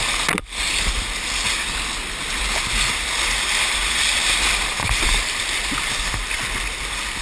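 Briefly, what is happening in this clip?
Whitewater rushing around a slalom kayak with splashing paddle strokes, heard close to the water from the boat's deck.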